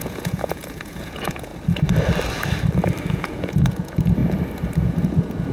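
Rustling and crackling of moss and dry pine needles as a porcini mushroom is pulled from the forest floor and handled, with scattered sharp clicks and irregular low thuds.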